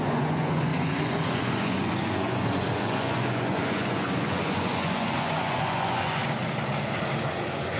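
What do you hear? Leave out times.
Several dirt-track race car engines running together as a pack laps the oval, loud and continuous, with overlapping engine notes rising and falling in pitch as the cars pass.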